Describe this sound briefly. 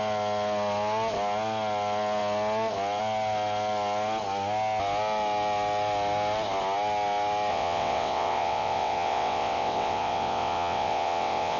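Stihl 070 two-stroke chainsaw running under load, ripping lengthwise through a hard red meranti log.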